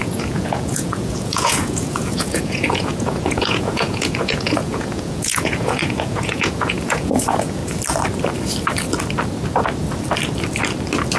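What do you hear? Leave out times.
Close-miked chewing and mouth sounds of a person eating soft strawberry crepe cake with cream, made up of many short, irregular clicks and smacks.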